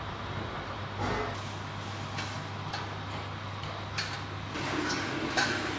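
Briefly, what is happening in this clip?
Kitchen clatter: scattered clicks and knocks over a steady low hum.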